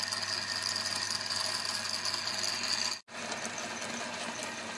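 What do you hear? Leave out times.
Meat grinder grinding grapes.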